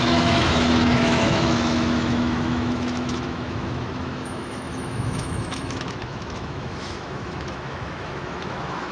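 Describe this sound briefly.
Road traffic beside a bike path: cars passing one after another, with about four rushing swells of tyre and engine noise that rise and fade.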